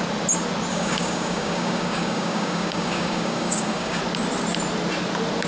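A few brief, high, thin calls of chickadees, with faint ticks between them, over a steady low hum.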